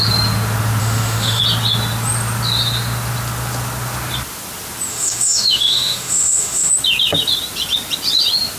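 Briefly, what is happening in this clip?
Small birds chirping and singing in short repeated phrases.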